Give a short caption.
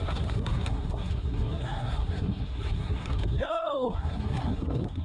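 Wind buffeting an action-camera microphone over the rumble and rattle of a mountain bike's tyres on a dry dirt trail at speed.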